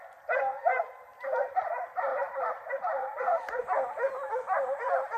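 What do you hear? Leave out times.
A hunting hound giving tongue on a scent trail.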